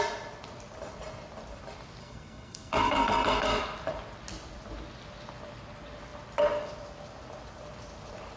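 A cooking utensil stirring diced bell pepper, onion and garlic in an electric skillet, knocking against the pan: a single tap at the start, a quick run of about seven taps in the middle, and one more tap later on.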